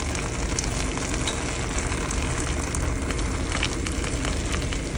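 Butter melting in a frying pan over the burner, sizzling faintly and steadily, with a few faint clicks of a fork against the pan.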